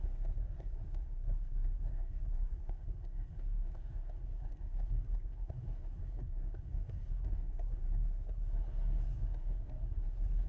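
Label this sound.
turn signal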